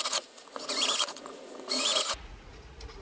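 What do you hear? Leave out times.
Power drill boring holes through aluminium checker plate in four short bursts.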